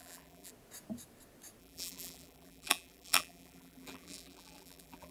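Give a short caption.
Kitchen containers handled on a tabletop.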